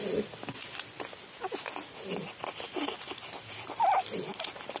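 Young puppies nursing at their mother's belly: soft grunts, rustling and snuffling, with one brief high squeak about four seconds in.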